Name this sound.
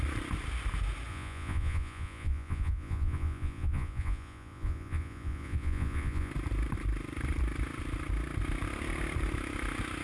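ATV engine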